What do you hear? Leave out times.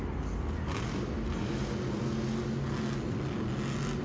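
Monster Mutt Dalmatian monster truck's supercharged V8 engine running loud as the truck drives its freestyle run, heard from the stands of a domed stadium.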